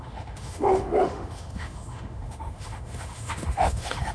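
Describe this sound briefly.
Great Pyrenees and cocker spaniel at rough play: panting and scuffling.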